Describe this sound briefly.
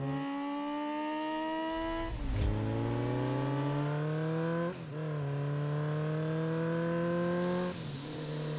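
Sport motorcycle engine accelerating hard through the gears.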